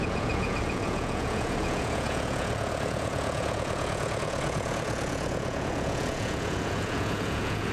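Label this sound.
tractor engine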